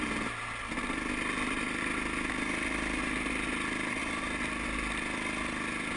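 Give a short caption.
2012 KTM 300 XC-W's single-cylinder two-stroke engine under way, rising in pitch under throttle several times with short breaks between.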